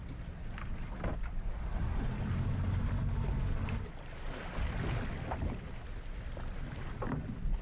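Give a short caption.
Wind buffeting the microphone and sea washing around a small open boat. Scattered knocks and splashes come as a lobster pot is hauled up over the side.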